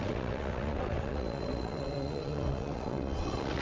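A deep, steady thunder-like rumble from a TV drama's soundtrack, with a faint high held tone through the middle.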